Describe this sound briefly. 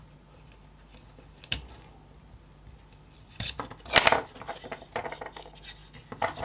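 Handling noise from a small plastic blower fan's housing being pried at and taken apart: scattered clicks, taps and scrapes of plastic, with a few louder clacks.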